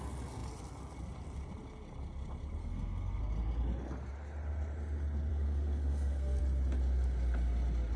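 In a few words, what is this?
truck engine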